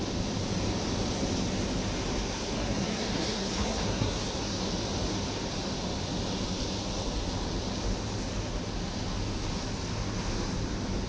Soundscapes > Nature
Sounds of the ocean taken from inside of a small cave, loud waves rushing and also slowing down at times.